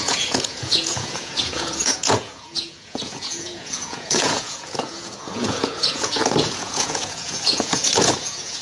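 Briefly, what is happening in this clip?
Irregular clicks, knocks and rustles of a cardboard compressor box and tools being handled, as the plastic strapping around the box is cut with pliers.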